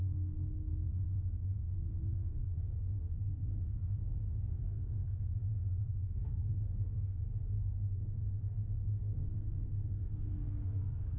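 Tram running along the track, heard from the driver's cab: a steady low rumble, with a faint motor whine that rises slightly near the start and comes back near the end, and a couple of light clicks.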